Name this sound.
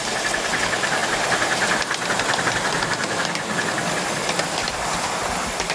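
miniature steam locomotive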